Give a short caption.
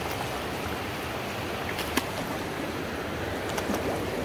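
River water running steadily at a wading crossing.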